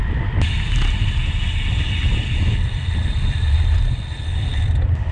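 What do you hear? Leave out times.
Wind buffeting the microphone while riding a bicycle, a dense steady low rumble with road noise.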